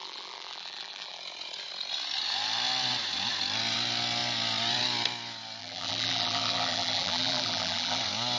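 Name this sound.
chainsaw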